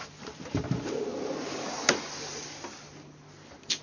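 Rustling and movement of someone making their way through a cluttered room, with two sharp clicks, the first about two seconds in and the second near the end. A faint low hum comes and goes in the second half.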